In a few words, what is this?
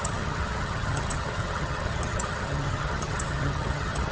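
computer mouse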